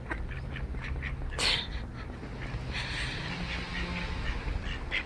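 Mallard ducks quacking on the pond, short rough calls scattered through, the loudest about one and a half seconds in and a run of calls a second later.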